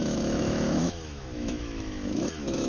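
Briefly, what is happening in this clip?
Dirt bike engine working under load, revving up and down with the throttle.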